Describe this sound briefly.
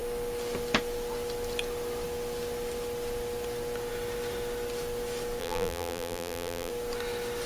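A steady high hum, one constant tone, under a few sharp clicks of small carburetor choke parts being handled.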